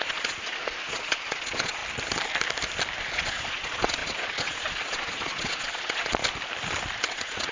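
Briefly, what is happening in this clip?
Tyres rolling over a loose gravel dirt track: a steady crunching hiss thick with small clicks and rattles of stones and the bike shaking over the ruts.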